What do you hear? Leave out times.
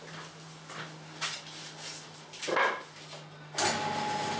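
Sharp, irregular knocks of wooden blocks and hand tools being handled and set down on a wooden workbench.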